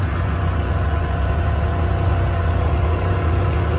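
Diesel engine of a Ram 5500 crane service truck idling steadily: a constant low drone that does not change.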